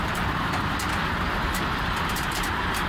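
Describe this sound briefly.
Light rain falling, with scattered drops ticking irregularly on nearby surfaces, over a steady hiss of distant road traffic on wet streets.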